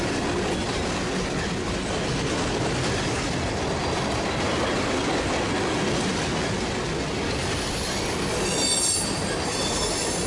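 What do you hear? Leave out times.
Norfolk Southern mixed freight train's cars rolling past at close range: a steady rumble of wheels on rail, with brief high-pitched wheel squeals now and then.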